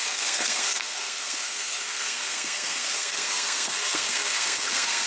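Steady hiss of steam and running water as a hot metal rotisserie part is soaked at the sink, with a couple of light knocks about half a second in.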